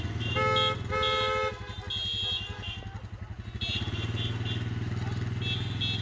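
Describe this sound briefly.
Car horns honking again and again from a slow line of passing cars, in bouts of steady tones, over the low run of idling and rolling engines, with voices calling out.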